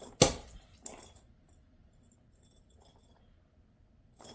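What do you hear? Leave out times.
A tennis ball hitting a hard floor.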